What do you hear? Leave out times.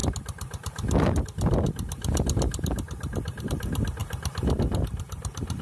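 Single-cylinder diesel engine of a Quick G1000 two-wheel hand tractor running steadily under load as it tills a flooded rice field, heard from a distance, with its exhaust beat repeating evenly. Wind rumbles unevenly on the microphone.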